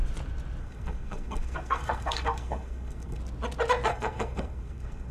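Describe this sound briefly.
Domestic hens clucking.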